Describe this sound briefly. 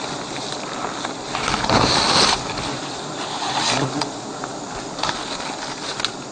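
Wild honey bees buzzing steadily around an exposed comb.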